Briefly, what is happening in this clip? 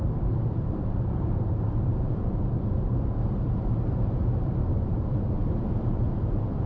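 Cabin noise of a 2021 Toyota RAV4 XLE Premium cruising at highway speed: a steady low rumble of tyres on the road, engine and wind, heard from inside the car.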